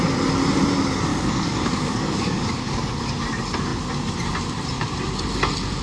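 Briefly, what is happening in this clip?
JCB 4DX backhoe loader's diesel engine running steadily as the machine drives over gravel.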